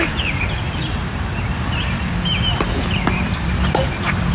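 Tennis ball struck by rackets and bouncing on a hard court during a rally: several sharp pops, the loudest about four seconds in. Birds chirp in the background.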